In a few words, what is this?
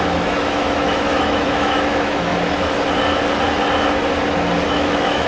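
machine hum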